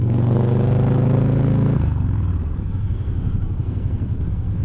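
Harley-Davidson V-twin engine under way, heard through a microphone inside the rider's helmet. Its note climbs slightly, then about two seconds in it breaks into a lower, rougher beat.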